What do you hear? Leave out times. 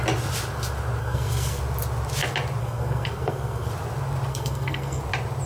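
Clear plastic wrapping on a boat seat crinkling and crackling as it is handled, in scattered sharp clicks, over a steady low hum.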